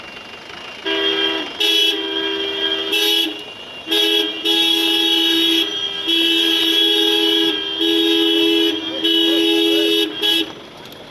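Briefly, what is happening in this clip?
Police jeep's two-tone horn.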